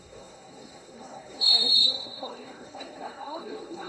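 A referee's whistle: one short, shrill blast of about half a second, a little before the middle. Faint voices call out in the background.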